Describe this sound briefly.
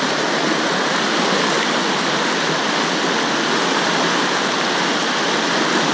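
River water rushing steadily, an even, unbroken hiss of flowing water.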